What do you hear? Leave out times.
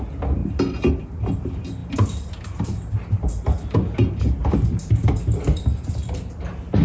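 Irregular small metallic clinks and knocks of bolts and hand tools as a throttle pedal is fitted by hand, over a steady low hum.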